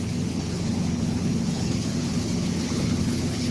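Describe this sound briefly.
Robinson R22 helicopter heard from inside the cabin in flight: the piston engine and rotors run steadily with several low steady pitches under a hiss.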